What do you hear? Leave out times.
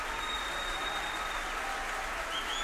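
Large concert-hall audience applauding steadily, a dense even clapping that neither builds nor fades.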